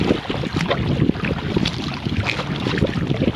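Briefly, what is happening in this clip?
Wind rumbling on the camera's microphone over water lapping and splashing against a moving canoe, with many small irregular splashes and crackles throughout.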